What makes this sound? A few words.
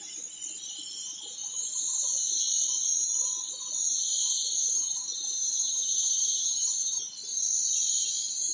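spray gun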